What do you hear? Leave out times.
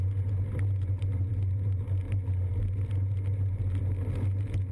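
Loud, steady low rumble from a bicycle riding on wet pavement in rain, picked up by a seat-post-mounted GoPro Hero 2 through its lens cover: wind, tyre and frame vibration.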